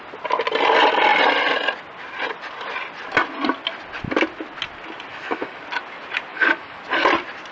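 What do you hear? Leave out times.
A badger nosing and shoving a small wooden feeder box across paving slabs.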